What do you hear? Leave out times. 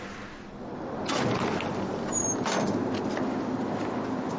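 A door being opened.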